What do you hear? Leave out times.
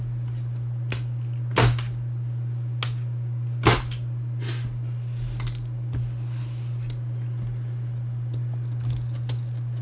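Metal latches on an aluminium case snapping open.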